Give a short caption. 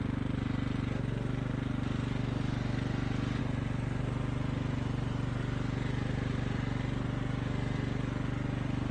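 Craftsman riding lawn mower's engine running steadily at a constant speed, with no revving.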